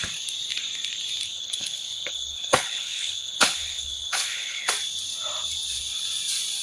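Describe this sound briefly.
Steady chorus of insects, a continuous high drone.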